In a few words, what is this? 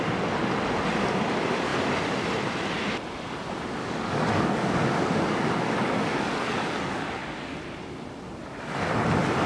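ocean waves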